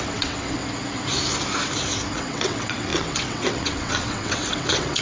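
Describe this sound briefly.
Close-up eating sounds: crunchy chewing of green papaya salad and rice noodles.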